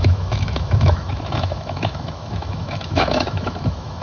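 Trading-card pack wrapper crinkling and tearing as it is opened by hand: a scatter of small crackles, with a louder rustle about three seconds in.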